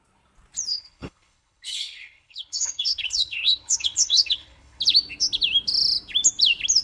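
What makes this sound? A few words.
finch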